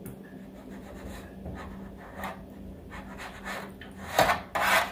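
Metal spoon scraping and rubbing against the bottom of a metal baking pan under water, crushing and dissolving pork bouillon cubes. Faint scrapes at first, with a few louder strokes near the end.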